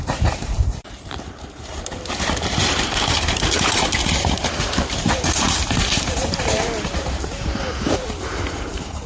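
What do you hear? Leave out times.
A horse's hooves cantering and jumping over cross-country fences.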